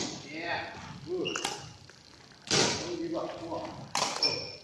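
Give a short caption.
Badminton rackets striking a shuttlecock back and forth across the court: four sharp smacks.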